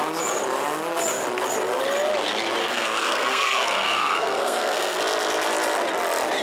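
A car spinning donuts: the engine revs high while the tires squeal and skid on the pavement, a continuous screech that wavers in pitch.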